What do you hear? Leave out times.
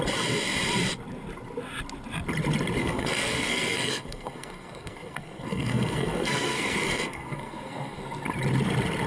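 A scuba diver breathing through a regulator underwater.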